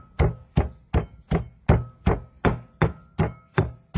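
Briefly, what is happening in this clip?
Stone pestle pounding lemongrass and spices in a stone mortar.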